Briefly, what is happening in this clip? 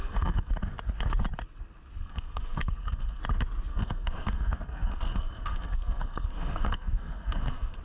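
Mountain bike rolling fast down a dirt trail, its handlebar-mounted GoPro rattling and knocking in a loose mount over a deep rumble of tyres and wind buffeting.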